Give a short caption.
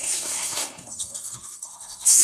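Tap water running in a steady hiss.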